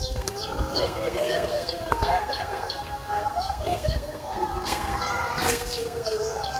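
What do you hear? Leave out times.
Chickens clucking, with small birds giving many short, repeated chirps.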